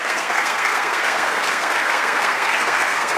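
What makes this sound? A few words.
applause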